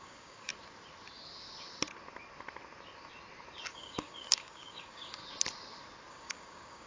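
Outdoor ambience: a steady high thin whine, a few faint short high chirps in the middle, and scattered light sharp taps and clicks, the loudest about one and a half, four and five and a half seconds in.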